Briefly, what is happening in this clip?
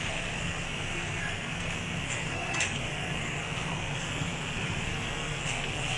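Steady machine noise with a low hum, from a PCB assembly machine and fans running.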